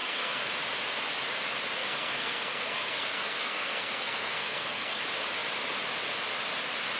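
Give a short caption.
River water rushing through a narrow rocky gorge below a dam after torrential rain: a steady, even hiss of fast, turbulent water with no breaks.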